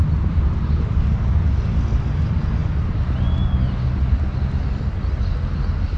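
Steady low outdoor rumble, with one short chirp that rises and falls about halfway through.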